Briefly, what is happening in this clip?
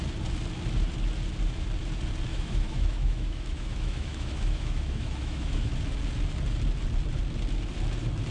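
Inside a car driving through a heavy rainstorm: steady rain on the windshield and roof over the low rumble of tyres on the wet road.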